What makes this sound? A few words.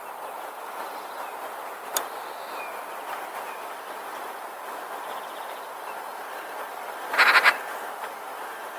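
magpie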